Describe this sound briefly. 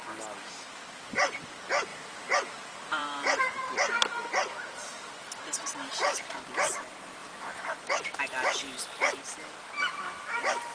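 A protection dog barking repeatedly at a decoy in a bite suit while guarding him, sharp barks coming in quick runs with short pauses.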